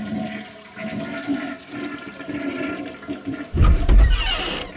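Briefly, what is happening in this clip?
Toilets flushing.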